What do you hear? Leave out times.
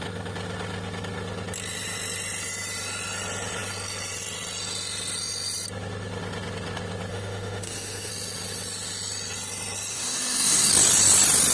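Motor-driven abrasive grinding wheel running with a steady hum while a leaf-spring steel cleaver blade is ground against the disc to sharpen its edge.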